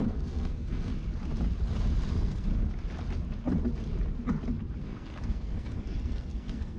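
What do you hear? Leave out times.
Mountain bike ridden slowly over a dirt forest singletrack, heard from a camera mounted on the bike: a steady low rumble of tyres and frame vibration, broken by three sharp knocks as the bike jolts over bumps.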